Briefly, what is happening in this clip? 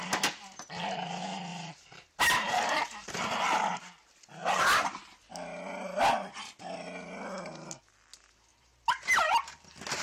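Jagdterrier barking and growling at a hare hidden in a crate, in rapid runs of sharp barks.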